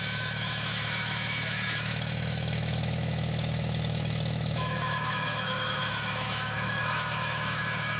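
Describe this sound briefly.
An International Harvester tractor's engine runs steadily, driving a belt-driven buzz saw with a large, freshly sharpened circular blade.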